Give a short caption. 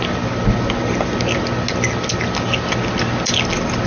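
A person chewing soft bread close to the microphone, with many small wet clicks and mouth noises scattered throughout, over a faint steady hum.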